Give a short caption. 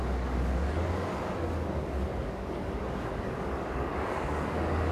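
City street traffic.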